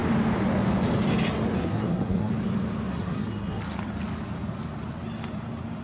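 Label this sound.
vehicle engine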